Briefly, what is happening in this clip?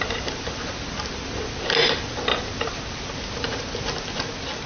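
Steel hand tools and machine parts clinking and clattering against the metal table of a Wells Index Model 40 milling machine during assembly, in scattered sharp clinks.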